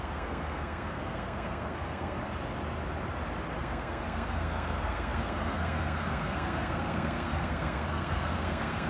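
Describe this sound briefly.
Diesel locomotive of an approaching work train, a Long Island Rail Road EMD MP15AC switcher, with a low engine rumble that grows steadily louder as it nears.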